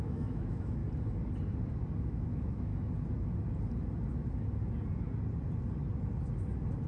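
Steady low rumble of a Boeing 737 MAX 8 in descent toward landing, heard inside the cabin at a window over the wing: its CFM LEAP-1B engines and the rush of air around the fuselage, unchanging throughout.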